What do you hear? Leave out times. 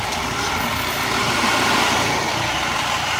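Engines of emergency vehicles, fire trucks and an ambulance van, running steadily.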